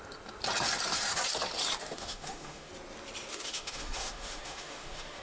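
Rustling and scraping of a piece of polystyrene foam being picked up and handled, loudest for a second or so starting about half a second in, followed by lighter handling noises.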